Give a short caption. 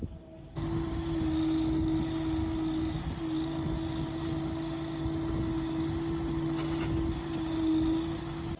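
Diesel engine of earth-moving machinery running with a steady hum at a constant pitch.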